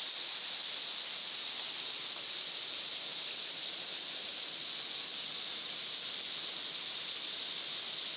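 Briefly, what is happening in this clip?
Heavy rain pouring steadily, a loud even hiss.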